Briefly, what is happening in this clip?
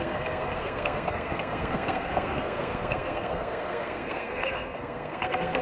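Electric go-kart motor whining, heard from on board the kart.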